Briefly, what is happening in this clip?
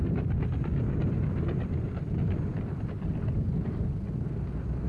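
Wind rushing over a skydiver's camera microphone: a steady low rumble with a fast fluttering rattle.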